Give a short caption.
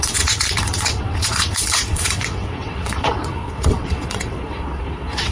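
Stiff, hard plastic wrapping crackling and crinkling as it is cut with a hobby knife and peeled off a wax candle.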